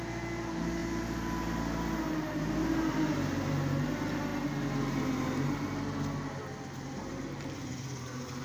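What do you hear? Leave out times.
Liebherr reach stacker's diesel engine idling.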